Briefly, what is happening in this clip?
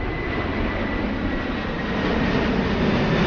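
A jet airliner passing low overhead.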